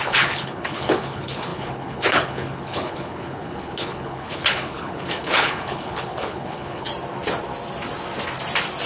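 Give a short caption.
Metal spring clamps clicking and clattering against each other as they are handled and set down on a bench, in irregular sharp clicks, over a low steady hum.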